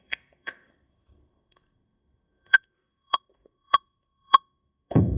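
Metronome count-in from Ableton Live: four short clicks about 0.6 s apart, the first an accented higher tick and the other three lower. Near the end the track comes in with a loud, deep sound.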